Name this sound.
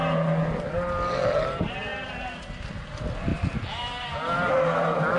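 sheep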